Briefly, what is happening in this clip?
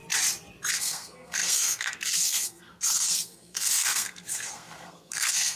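Hands crumbling and squeezing sand-cement mix and small stones in a plastic basin.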